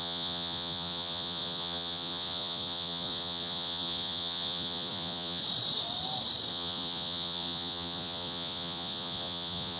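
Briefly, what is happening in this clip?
Summer cicada chorus.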